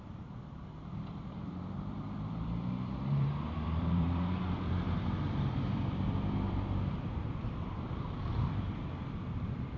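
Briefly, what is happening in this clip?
Honda ADV150 scooter's single-cylinder engine accelerating.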